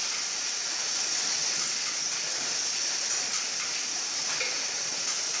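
Steady hissing noise of packing-line machinery, with belt conveyors running through a checkweigher.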